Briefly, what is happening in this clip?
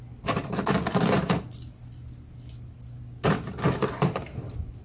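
Handling noise close to the phone's microphone.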